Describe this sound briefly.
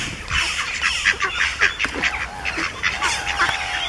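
Mallard ducklings keep up a steady chorus of high peeping around their mother, and a few louder, sharper calls stand out from it now and then.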